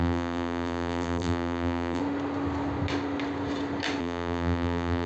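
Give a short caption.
Steady hum of an induction cooktop heating oil in a frying pan.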